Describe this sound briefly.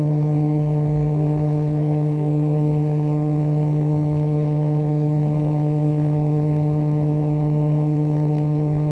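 A steady low hum with a stack of overtones, holding at one pitch and level throughout.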